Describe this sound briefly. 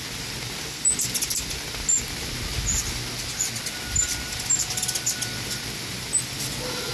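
Hummingbird chips and chatter.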